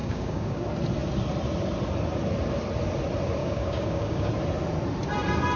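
Steady street traffic noise, with a short, high steady tone a little after five seconds in.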